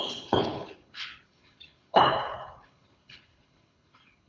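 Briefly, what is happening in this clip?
Fired clay bricks clinking and knocking against each other as they are picked up from a pile and stacked.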